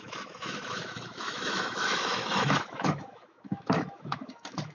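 Scissors cutting along the edge of a paper poster print: a continuous cut for about three seconds, then several short, separate snips and paper rustles.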